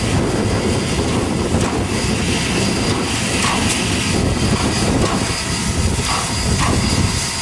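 Steam locomotive No. 734, a 2-8-0, passing close by under power, its exhaust and escaping steam making a loud, continuous rushing hiss.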